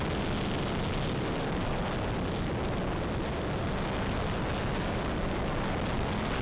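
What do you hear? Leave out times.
RC model airplane's motor and propeller heard through its onboard camera microphone, drowned in loud, rushing airflow hiss.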